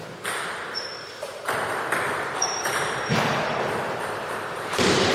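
Table tennis ball knocked back and forth in a rally, sharp clicks of the ball on the rubber bats and the table, some with a short high ring, about one every half second to a second, with a short gap before the last few.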